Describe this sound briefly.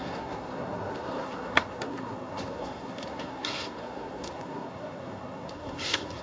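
Handling sounds of a plywood panel being shifted and positioned on a ladder: rustling and scraping, with about six short sharp knocks spread through. A steady low hum runs underneath.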